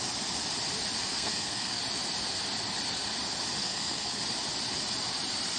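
Mountain stream water spilling over a small rocky waterfall into a pool: a steady rush of water with a bright hiss.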